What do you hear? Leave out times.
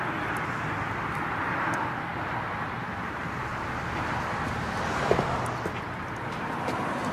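Outdoor street ambience: a steady wash of traffic and passing cars, with scattered small clicks and knocks.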